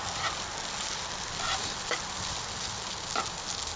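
Food sizzling in a pot on a camp stove while it is stirred, the spatula scraping and clicking against the pot a few times.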